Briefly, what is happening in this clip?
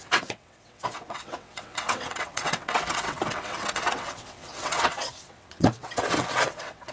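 A screwdriver and long-nose pliers scraping, prying and clicking against corroded batteries and their metal spring contacts in a plastic toy battery compartment. It is an irregular, busy run of small scrapes and clicks as the leaked batteries are worked loose.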